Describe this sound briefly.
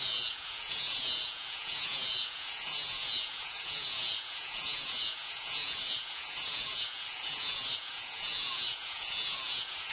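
Angle grinder with an abrasive disc grinding a leaf-spring steel knife blade.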